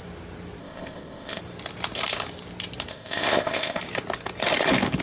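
Foil trading-card pack being torn open and crinkled by gloved hands: three short bursts of crackling about a second apart, the last loudest. A cricket keeps up a steady high trill behind it.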